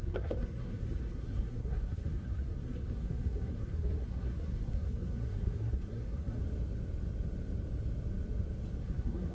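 Steady low background rumble, with a brief click a little under half a second in.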